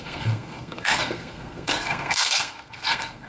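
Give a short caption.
Steel tape measure blade being pulled out and laid across a metal window frame: a string of sharp clicks and short rasps.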